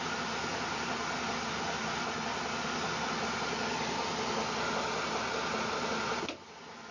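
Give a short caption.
Colchester metal lathe running a power-fed screw-cutting pass: a steady mechanical whirr of the gear train and leadscrew as the threading tool cuts.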